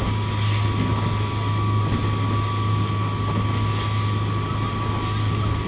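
Small motorboat underway at a steady speed: an even low engine hum with wind and water noise, plus a faint steady high whine.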